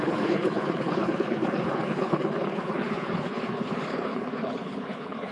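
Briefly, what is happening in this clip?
Kaman K-MAX helicopter flying overhead, its intermeshing twin rotors beating steadily over the turbine, gradually getting quieter as it moves away.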